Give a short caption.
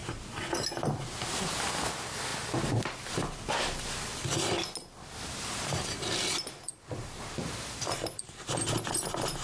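Repeated wooden knocks and light metal clinks from tools being handled on a wooden workbench, among them a wooden block of router and drill bits being set down, its steel bits rattling.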